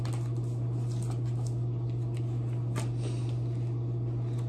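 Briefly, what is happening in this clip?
Dishwasher running with a steady low hum, with soft clicks and flicks of stiff paper flashcards being handled and flipped now and then.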